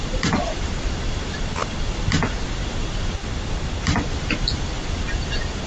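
A handful of faint, sharp clicks at a computer, spaced unevenly a second or two apart, with a quick double click about three and a half seconds in, as a file is opened and the screen shared.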